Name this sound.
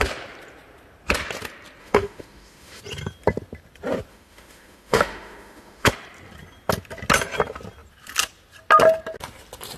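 wood chopping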